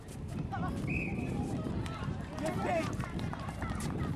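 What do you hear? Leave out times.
Outdoor netball match sounds: players' shoes on the hard court and the voices of players and spectators calling out.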